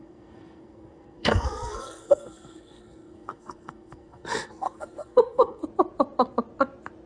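A sudden loud sound that falls in pitch about one and a half seconds in, then a person laughing in quick repeated bursts, about five a second.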